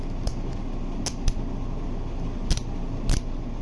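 The ratcheting adapter of a First Info half-inch breaker bar clicking as its selector ring is set and the head is turned: about five sharp, irregularly spaced metal clicks.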